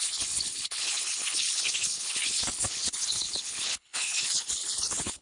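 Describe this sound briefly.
Compressed-air blow gun hissing as it blows dirt and crud out of a chainsaw's bar-mount area.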